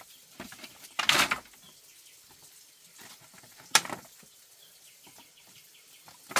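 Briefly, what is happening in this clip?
Irregular knocks and clatter: a dozen or so sharp hits spread unevenly.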